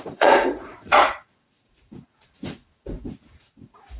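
Wooden cane striking a wooden wing chun dummy: two sharp wooden knocks about half a second apart, near the start, then a few faint taps.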